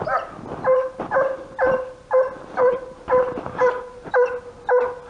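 A hunting hound baying in a steady rhythm of about two barks a second, louder toward the end: the dog giving voice as it runs a hare.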